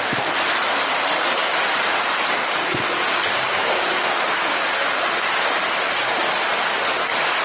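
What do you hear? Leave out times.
Steady rush of running and splashing water in a polar bear's pool, with a couple of short sharp knocks as the bear plays with a plastic toy in the water.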